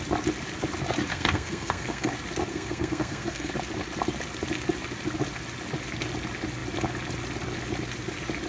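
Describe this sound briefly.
Creamy sauce simmering in a frying pan on the stove: a steady bubbling and crackling.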